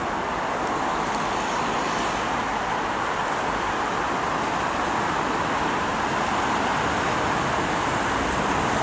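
Tyne and Wear Metro electric train approaching along the track, its running noise slowly growing louder as it nears.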